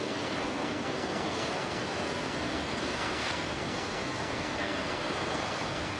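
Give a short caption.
Autorack cars of a freight train rolling past: a steady rumble and rattle of steel wheels on the rails.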